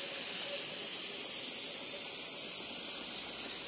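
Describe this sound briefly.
Narrow-gauge Garratt steam locomotive approaching with its train.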